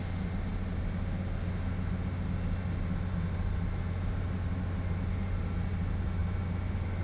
臺中火車站後站, Central Dist., Taichung City - Around the track
For rail, Around the track
6 September, 16:15